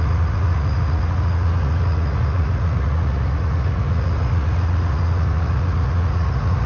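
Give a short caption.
IHC 844-S tractor's diesel engine running at a steady, even speed while it drives slowly, pulling a loader wagon through the grass.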